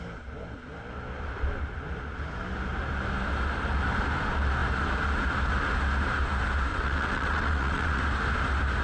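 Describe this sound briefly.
Sea-Doo Spark personal watercraft's three-cylinder four-stroke engine running under way.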